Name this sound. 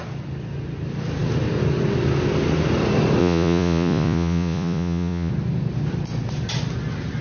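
rumble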